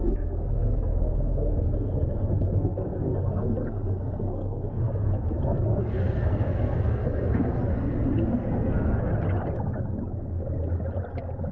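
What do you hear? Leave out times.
Underwater sound around a diver at work: a steady low rumble and churning water noise.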